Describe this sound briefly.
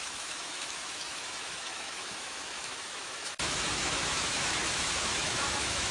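Steady rushing noise of running water.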